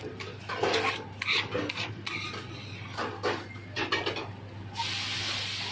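Metal clinks and knocks of utensils at a flat iron tawa griddle. About four and a half seconds in, a steady sizzling hiss starts suddenly as the hot griddle begins to steam.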